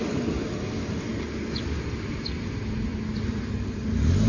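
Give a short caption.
Road traffic: motor vehicles passing and pulling away, their engine pitch rising several times as they accelerate.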